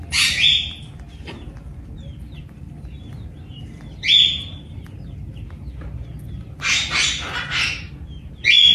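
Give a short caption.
Sparrow nestling chirping.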